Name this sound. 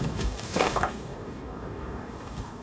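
animal cry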